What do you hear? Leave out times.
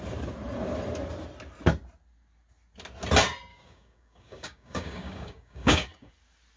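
Wooden pull-out drawers in oak base cabinets rolling out and in on their rollers, a rumbling slide broken by several sharp knocks as they hit their stops and close.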